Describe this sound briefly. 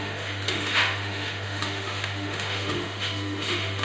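Popcorn kernels popping in hot oil and salt in a pan: scattered single pops over a frying sizzle, with a steady low hum underneath.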